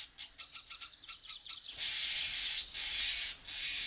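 Common starling calling: a quick run of short clicking chirps, then three harsh, hissing screeches of about half a second to a second each. These are the loud cries of a female urging her mate to bring food.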